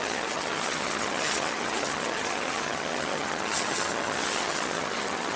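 Steady rushing of shallow river rapids, with a few short crinkles of a plastic bread bag being opened and handled.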